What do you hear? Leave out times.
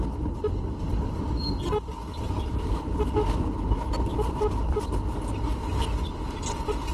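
Car driving in city traffic heard from inside the cabin: steady engine and road rumble, with vehicle horns tooting now and then.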